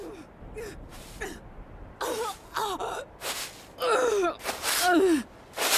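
A woman gasping for breath in a run of short, pained gasps, each with a little cry that falls in pitch. The gasps start faint and grow louder and quicker, the loudest coming in the last two seconds.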